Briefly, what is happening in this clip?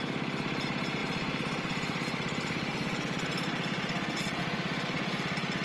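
A chainsaw revved up and back down several times.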